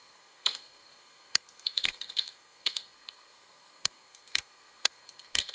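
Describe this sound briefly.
Computer keyboard keystrokes as 1s are typed into a list and the cursor is moved down it.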